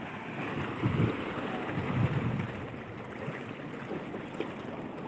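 Small sea waves washing over and surging between barnacle-covered rocks on a rocky shore, a steady watery rush with a couple of stronger swells, with low wind buffeting on the microphone.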